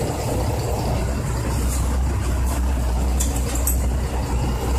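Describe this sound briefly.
Truck engine running while driving, heard from inside the cab.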